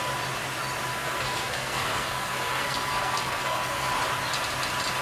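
Train noise as freight wagons move close past: a steady low engine drone, a constant high whine and a few faint clicks.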